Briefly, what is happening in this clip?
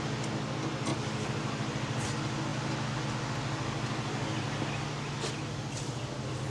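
Steady machine hum, like a fan running, with a few faint clicks of small metal parts being handled as a bracket is taken apart by hand.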